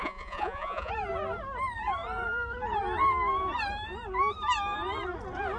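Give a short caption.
A litter of newborn puppies crying and whining together, several high, wavering cries overlapping without a break.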